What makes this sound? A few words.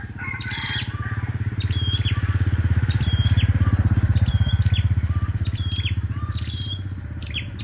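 songbird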